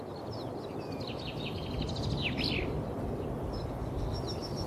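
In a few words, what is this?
birds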